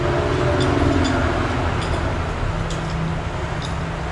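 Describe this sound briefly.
A steady low rumble throughout, with metallic clicks of keys and door lock hardware being worked.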